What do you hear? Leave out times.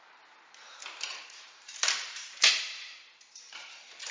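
A metal hand tool knocking and scraping at a wooden door frame while old paint and wood are worked back.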